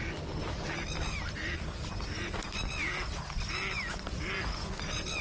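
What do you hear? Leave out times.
A bird calling over and over.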